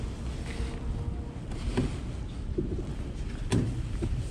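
Handling noise on a plastic kayak: scattered knocks and taps as a caught tautog is held and unhooked, the sharpest about three and a half seconds in, over a steady low rumble.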